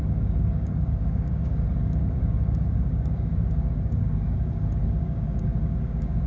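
Steady low drone of running machinery with a hum of several steady tones, and faint light ticks about every half second.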